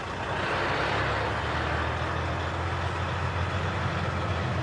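Heavy truck engine sound, running steadily with a low hum and a noisy hiss over it, growing a little louder about a second in.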